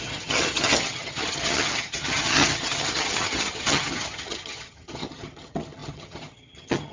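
Gift wrapping crinkling and rustling as a present is handled and unwrapped. It dies down about four and a half seconds in, leaving a few light clicks.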